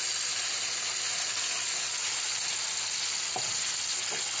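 Onion-garlic paste sizzling steadily as it goes into hot oil with frying spiny parwal (pointed gourd) in a kadhai, stirred with a wooden spatula. Two short knocks come near the end.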